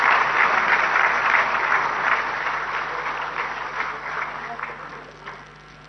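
Audience applause, dense clapping that fades away over about five seconds.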